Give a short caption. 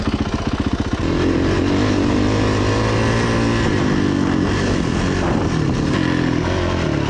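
Kawasaki KX450F dirt bike's single-cylinder four-stroke engine running under way on a dirt trail. Its pitch rises and falls with the throttle and gear changes.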